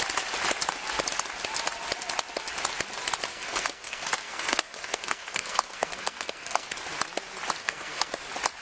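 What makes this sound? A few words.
audience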